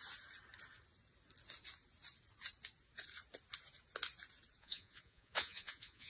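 Washi tape being rolled back onto its roll by hand: faint sticky crackles as the tape re-adheres, with scattered light ticks of tape and paper handled on the desk.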